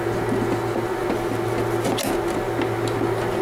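A steady low hum, then about one and a half seconds in one sharp click as a wooden prop stick is set against the printer's open scanner lid, with a few faint handling ticks.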